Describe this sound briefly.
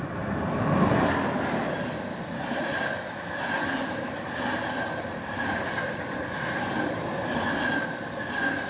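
PKP Intercity passenger train running through the station at speed.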